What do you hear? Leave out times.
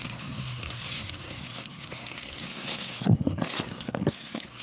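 Crinkling, crackling handling noise from a handheld phone being carried on a walk.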